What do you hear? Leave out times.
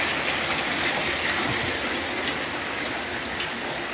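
Heavy rain falling steadily on a flooded yard, a continuous even hiss of water.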